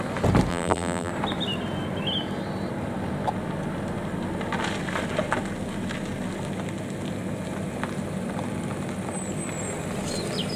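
Car engine running low and steady as the car drives slowly up close and past. There is a low thump about half a second in and a few faint, short high chirps.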